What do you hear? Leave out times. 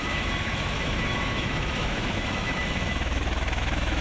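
MV-22B Osprey tiltrotor running on the ground, its twin turboshaft engines and spinning proprotors making a steady heavy drone.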